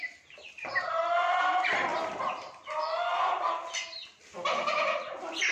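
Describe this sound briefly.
Domestic chickens and a goose calling as they feed.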